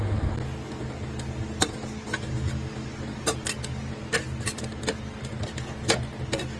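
Metal tongs and a steel ladle clicking and clinking against the rim and sides of a stainless steel stockpot as a whole chicken is turned in simmering soy braising liquid, about a dozen irregular sharp clicks, the loudest about one and a half seconds in and near the end. A low steady hum runs beneath.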